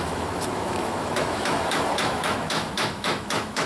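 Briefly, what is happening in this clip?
Claw hammer driving roofing nails through a rubber weatherstrip into the bottom edge of a wood garage door.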